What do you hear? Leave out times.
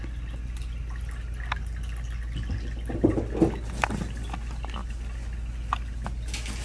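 Kittens moving about: scattered light taps, clicks and rustles, over a steady low hum.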